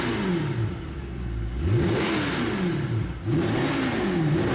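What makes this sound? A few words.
car exhaust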